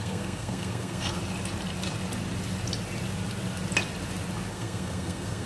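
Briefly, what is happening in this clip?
Rice-flour malpua batter deep-frying in hot oil in a kadhai: a steady crackling sizzle over a low hum.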